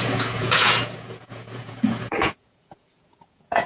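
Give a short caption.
Steel tweezers clicking and scraping on the small metal vent damper of a miniature kettle grill's lid, over a steady hiss with a low hum.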